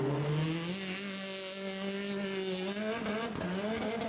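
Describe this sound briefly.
Rally car engines revving hard and falling back again and again as the cars drift through snowy corners.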